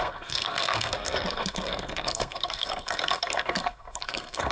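Clear plastic blister tray of toy packaging crinkling and crackling as hands flex it to pop out a small accessory: a dense run of sharp crackles and clicks.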